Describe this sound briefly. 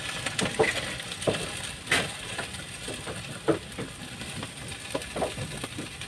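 Mashed sardines frying in a nonstick pan over a gas flame: a faint sizzle under a spoon scraping and tapping the pan at irregular intervals.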